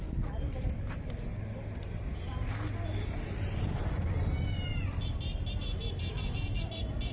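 Busy outdoor street ambience: voices of passers-by and motor traffic over a steady low rumble.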